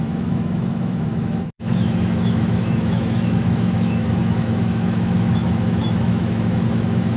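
Steady low hum throughout, which drops out for an instant about one and a half seconds in. Over it come a few faint, light clinks as a hand in bangles and a ring works rice flour in a glass bowl.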